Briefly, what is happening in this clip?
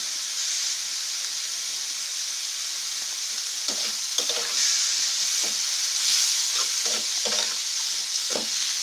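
Snake gourd seeds with garlic, onion and green chillies sizzling in mustard oil in a metal kadai, a steady hiss as the seeds give off their water.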